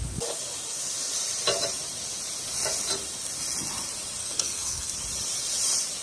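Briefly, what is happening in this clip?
Food sizzling steadily as it cooks, with a few sharp clicks and knocks scattered through.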